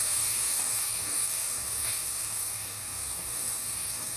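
Hot water hitting curry paste frying in hot oil in a pot, hissing and sizzling as steam billows off. The hiss slowly dies down.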